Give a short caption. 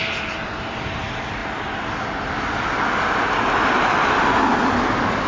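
Cars passing on the road, their tyre rush swelling and fading.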